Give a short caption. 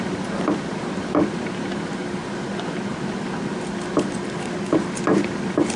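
Scattered light clicks and taps of a hand crimping tool being handled and fitted over an insulated spade terminal.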